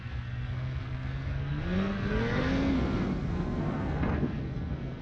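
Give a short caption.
Polaris 850 Pro RMK snowmobile's two-stroke twin engine running under way.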